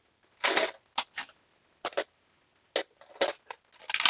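Plastic toys being handled and rummaged out of a cardboard box: several short bursts of rustling and clatter, loudest near the end.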